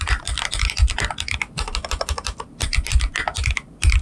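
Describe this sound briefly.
Fast typing on a Keychron Q1 full-aluminium mechanical keyboard with SA-profile ABS keycaps.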